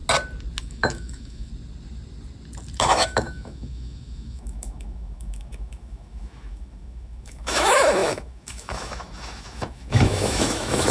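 A metal spoon clinks against a ceramic bowl a few times, each clink ringing briefly. Later come clothes rustling and a short zipper pull.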